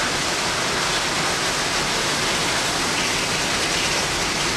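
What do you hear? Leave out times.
Hurricane-force wind howling with driving rain: a loud, dense, unbroken rush.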